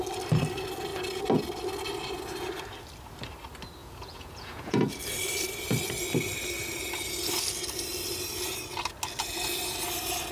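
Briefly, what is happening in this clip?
Aerosol can of cannon-grease anti-corrosion compound spraying through a thin extension tube.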